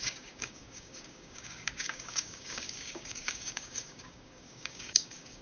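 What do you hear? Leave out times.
A sheet of paper being folded and creased by hand on a wooden tabletop: faint, irregular rustling and crinkling, with crisp clicks and scrapes as fingers press the folds flat.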